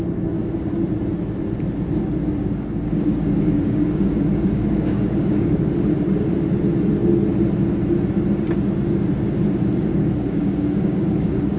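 Cabin noise of a Boeing 777-200ER taxiing: the steady drone of its Rolls-Royce Trent 800 engines at taxi power, together with the rolling noise of the airframe, heard from inside the cabin. It grows a little louder about two and a half seconds in.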